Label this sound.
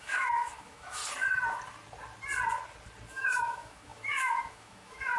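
animal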